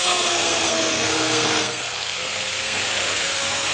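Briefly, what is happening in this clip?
Corded angle grinder running, its disc sanding down a car hood, with a steady motor whine under a gritty grinding hiss.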